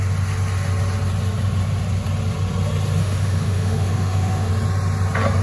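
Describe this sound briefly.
Diesel engine of a Hitachi ZX210F amphibious excavator running steadily while the arm digs in the river.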